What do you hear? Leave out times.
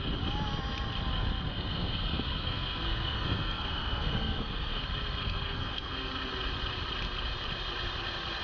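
Wind rushing over the microphone of a moving e-bike.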